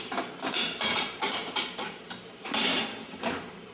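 Irregular metallic clicks and knocks of a car lockout tool being worked inside a pickup truck's door to reach the lock.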